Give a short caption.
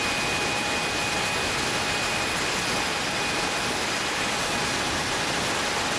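Handmade turbojet engine with a 135 mm compressor running at a steady speed on a test stand: a loud, even rush of exhaust with several steady high whines from the spinning compressor and turbine.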